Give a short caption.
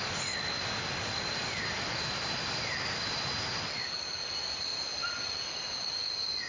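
Night-time jungle insect chorus of crickets and katydids.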